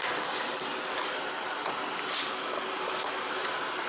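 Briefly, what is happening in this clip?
Plastic bottom access cover of an Asus K50IJ laptop being fitted and pressed into place by hand: scattered light clicks and knocks.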